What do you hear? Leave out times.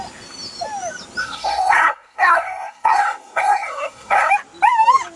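A dog whining and yipping.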